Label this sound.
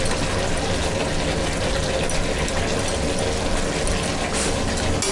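frying food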